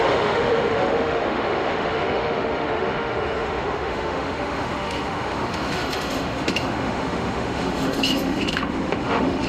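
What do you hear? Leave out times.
A vehicle engine idling steadily.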